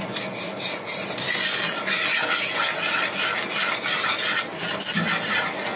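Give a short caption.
A wire whisk scraping and stirring around a pan of milk gravy as it thickens, a continuous rasping with small irregular strokes against the pan.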